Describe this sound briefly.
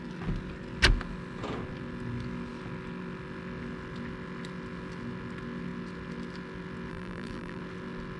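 Spinning reel being cranked as a small trout is reeled in and swung aboard, with scattered clicks and a few knocks.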